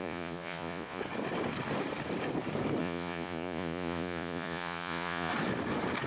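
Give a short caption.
Steady wind noise buffeting the microphone while skiing downhill, mixed with the continuous hiss of skis sliding over groomed snow.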